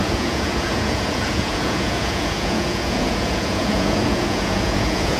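Okamoto CNC ring grinder running in its automatic cycle with its coolant filtration and hydraulic units: a steady mechanical hum and hiss with a thin, steady high whine on top.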